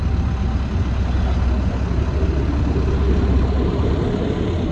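Heavy diesel machinery engine running steadily and loud, with a deep low rumble.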